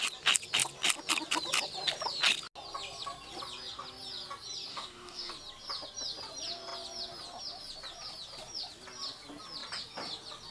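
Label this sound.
fish scaling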